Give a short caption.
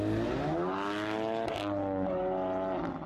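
V8 car engines being revved and accelerated hard through a loud custom exhaust.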